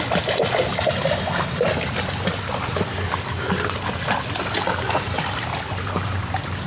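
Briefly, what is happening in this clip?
A dog wading through a shallow stream: irregular light splashes and clicks of its legs moving in the water, over a faint trickle.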